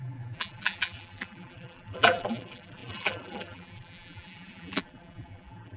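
A metal spoon clinking and scraping against a small glass bowl while stirring shredded imitation crab sticks with mayonnaise. It gives a quick run of sharp clinks in the first half and one more clink about four and a half seconds in.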